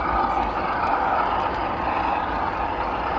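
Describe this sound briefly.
Garden-scale model locomotive running along the track, heard from a camera on its roof: a steady mechanical whirr of its motor, gearing and wheels on the rails.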